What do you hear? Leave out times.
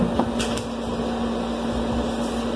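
Steady hum of a running appliance motor, with one constant low tone under an even noise.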